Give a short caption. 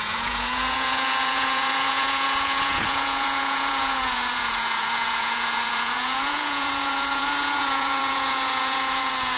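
Small electric motor from an RC helicopter driving a model boat's propeller: it spins up to a steady high whine that steps slightly up and down in pitch.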